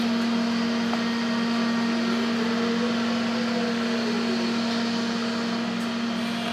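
Electric fan motor running with a steady hum at one constant pitch.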